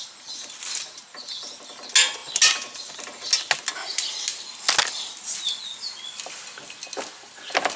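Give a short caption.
Steel pry bar levering inside a 2014 Ford Focus front brake caliper, pressing the piston fully back to make room for thicker new pads. Irregular metal scraping.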